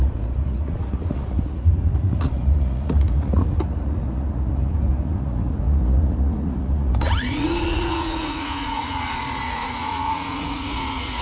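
Low rumble and scattered knocks as he walks on asphalt. About halfway through, a cordless power tool's motor whirs up quickly to a steady whine, runs for about four seconds, then stops.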